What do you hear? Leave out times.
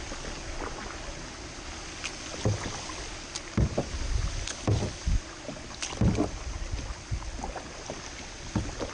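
Kayak paddling on calm river water.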